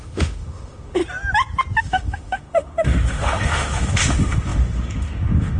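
A run of about eight short, high-pitched animal cries, each rising in pitch, then a steady rush of water noise from a pool.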